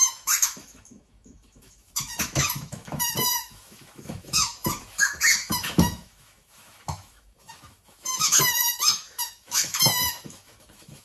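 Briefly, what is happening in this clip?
A miniature dachshund puppy chewing a squeaky ball toy. The toy squeaks in quick runs of several squeaks, with short pauses between the runs.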